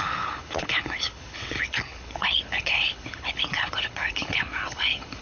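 Handling noise from a handheld camera held close: sharp knocks and clicks as fingers work at its lens, which is sticking and not opening and closing, with quiet whispered muttering. The loudest knocks come about half a second in and just before the end.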